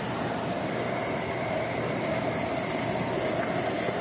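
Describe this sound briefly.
Insects calling in a steady high-pitched drone.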